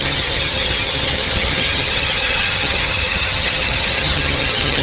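Steady hum and hiss of running workshop machinery, with a faint constant tone underneath and no distinct knocks or cutting sounds.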